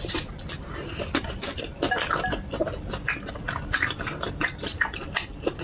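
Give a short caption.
Close-up chewing of skewered meat rolls wrapped around green onion: a dense, irregular run of wet mouth clicks and smacks, with louder bites now and then.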